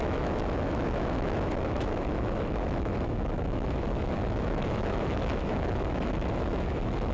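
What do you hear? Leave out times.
Wind rushing over the camera microphone as a mountain bike rides fast down a dirt singletrack, a steady loud low rumble with the odd knock and rattle from the bike over the bumps.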